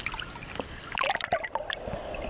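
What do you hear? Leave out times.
Shallow sea surf washing against a camera held at the waterline: sharp splashes and sloshing.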